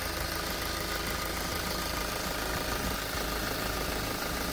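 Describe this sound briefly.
An MG6's 1.9-litre turbo diesel engine idling steadily, just after its oil and filter change.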